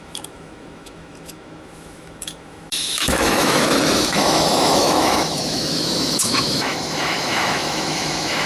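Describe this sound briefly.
Light, scattered clicks and clinks of steel tweezers handling small metal jewellery pieces on a soldering block.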